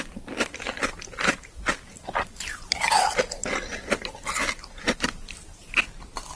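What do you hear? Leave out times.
Close-miked eating: crunchy bites and wet chewing of sugary pink sweets, with about four louder crunching bites spread through.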